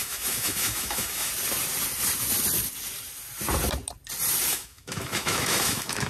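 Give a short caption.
Thin plastic grocery and produce bags crinkling and rustling as groceries are lifted out and handled, with a few brief knocks.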